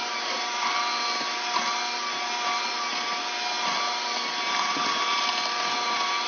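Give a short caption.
KitchenAid electric hand mixer running steadily with its beaters in brownie batter: a constant motor whine with a slight wobble in pitch.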